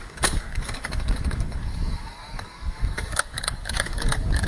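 Motorized Nerf Barricade flywheel blaster whirring and firing darts, heard as a run of sharp clicks over a low rumble.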